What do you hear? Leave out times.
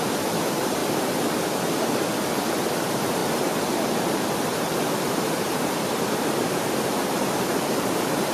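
Waterfalls and a cascading mountain stream rushing over boulders: a steady, unbroken wash of water noise, fullest in the low-middle range.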